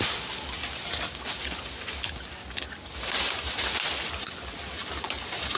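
Guava-tree branches and leaves rustling as someone climbs through them, with a scattering of sharp twig snaps and cracks, the loudest a few in quick succession near the middle.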